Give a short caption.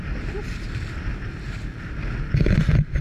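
Small open boat running at speed through choppy water: a steady rush of water, wind and motor.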